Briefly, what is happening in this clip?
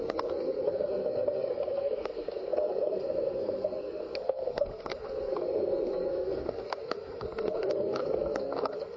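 Underwater ambience picked up by a submerged camera: a steady muffled rush of moving water, with scattered sharp clicks and pops throughout.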